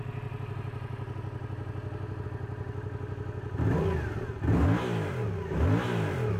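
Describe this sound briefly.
Yamaha MT-07's parallel-twin engine idling through the stock exhaust.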